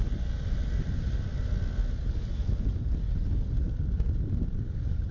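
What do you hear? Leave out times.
Vintage Vespa Super 150 two-stroke scooter being ridden, its engine running steadily under heavy wind rumble on the helmet camera's microphone.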